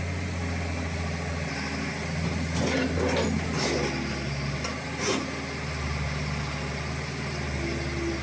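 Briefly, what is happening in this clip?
Caterpillar 330BL crawler excavator's diesel engine running under hydraulic load, its note growing louder and quieter as the boom works, with scattered clanks and knocks from the steel tracks and boom linkage.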